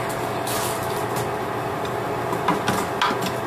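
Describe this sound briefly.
Electric stand mixer's motor running with a steady whine, driving a wire whisk through dry ingredients in a glass bowl.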